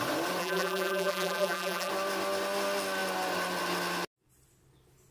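Prestige mixer grinder blending tender coconut flesh and coconut water into juice: the motor starts, runs loud and steady for about four seconds, then cuts off suddenly, with a short, quieter sound just after.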